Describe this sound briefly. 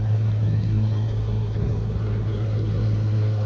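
Boat engine idling steadily, a constant low hum that holds one pitch.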